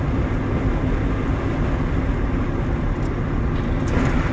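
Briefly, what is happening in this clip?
A car driving, with steady engine and road noise heard through a dashcam, and a few faint clicks.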